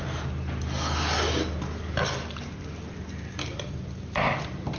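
Kitchen knife slicing soft roasted red pepper on a bamboo cutting board: faint rubbing and scraping of the blade against the board. A light tap comes about two seconds in, and a single sharp knock on the board a little after four seconds.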